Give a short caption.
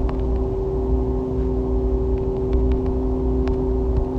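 A steady hum of several held low tones over a faint hiss and low rumble, with a few faint ticks.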